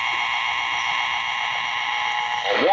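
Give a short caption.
Zenith Trans-Oceanic H500 tube shortwave radio coming on through its speaker: after a brief silence a steady whistling hiss fades up.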